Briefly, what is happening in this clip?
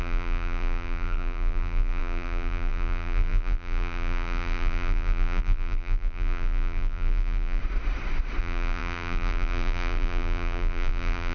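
Wind buffeting the microphone of a camera on a mountain bike riding fast over a dirt fire road, with steady tyre and rolling noise.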